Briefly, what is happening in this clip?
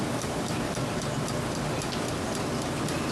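Turbo convection oven running.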